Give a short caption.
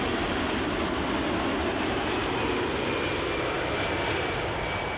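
Boeing 787-9 airliner on final approach passing low overhead, its GEnx turbofan engines at approach power.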